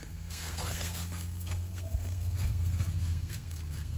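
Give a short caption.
Gloved hands pressing and patting loose potting soil around lemongrass stalks in a plastic pot: soft, scattered rustles and scrapes over a steady low hum.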